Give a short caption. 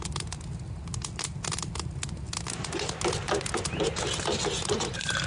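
A metal spoon stirring coffee in a stainless steel camp percolator pot, making irregular light clicks and scrapes against the metal.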